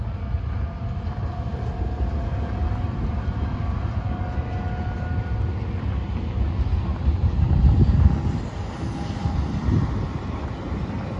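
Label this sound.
train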